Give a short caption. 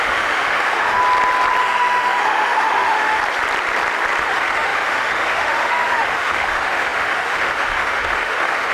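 Crowd applauding steadily, with a few voices calling out over the clapping now and then.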